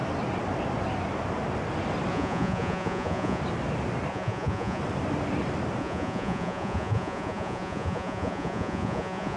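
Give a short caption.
Steady rushing outdoor background noise, with a few faint, brief high chirps now and then.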